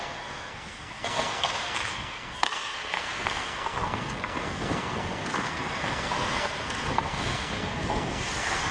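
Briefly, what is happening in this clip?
Ice hockey skates scraping and carving on rink ice, heard from a helmet-mounted camera while skating.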